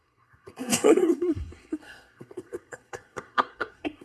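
A person laughing: a loud burst about a second in, then a quick run of short laughs.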